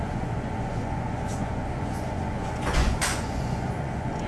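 Steady running noise inside a parked electric train, with a short knock about three seconds in: a low thud and two sharp clicks close together.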